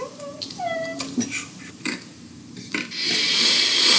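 A man's high-pitched, squeaky vocal whines in the first second or so, each gliding up and down, then a breathy hissing exhale near the end, like held-in laughter.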